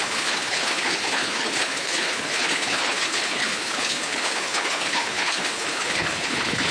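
Hail and rain falling hard and steadily: a dense hiss thick with sharp ticks of hailstones striking. A low rumble comes in near the end.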